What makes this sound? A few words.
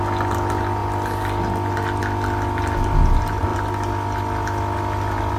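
coffee machine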